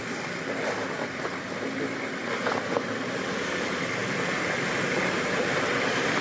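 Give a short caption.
Off-road 4x4's engine working under load and revving.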